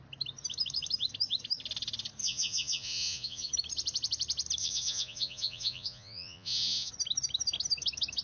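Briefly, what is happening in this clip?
A small songbird singing continuously in fast, high, trilled phrases, broken by a few brief pauses.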